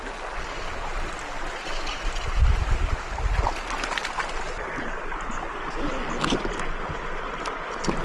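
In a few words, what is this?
creek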